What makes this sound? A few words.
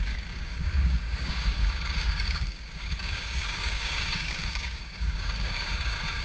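wind noise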